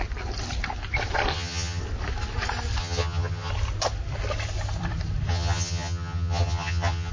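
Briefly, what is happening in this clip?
Orange and pineapple juice being handled: irregular splashes, drips and trickles with scattered scrapes and clicks, over a low steady hum.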